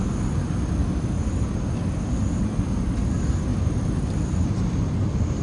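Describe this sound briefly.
Outdoor ambience.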